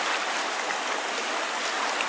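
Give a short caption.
Water lapping and splashing with rain falling, a steady, even wash of sound.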